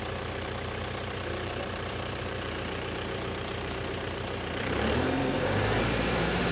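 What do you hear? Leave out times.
Tractor engine running at a steady idle, driving the hydraulics of a tractor-mounted stake driver.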